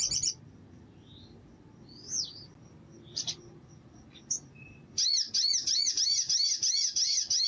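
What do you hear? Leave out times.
Male olive-backed sunbird singing.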